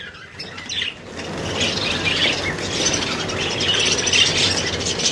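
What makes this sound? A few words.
budgerigar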